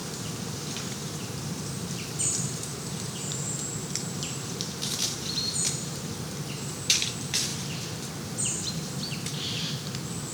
Schönbuch Nature Park, Heuberger Tor - Schönbuch Nature Park in autumn
Naturpark Schönbuch: Vögel, fallende Blätter und Nüsse
Schönbuch Nature Park: Birds, falling leaves and nuts
(Tascam DR-100MX3, EM172 (XLR) binaural)
Baden-Württemberg, Deutschland, October 2019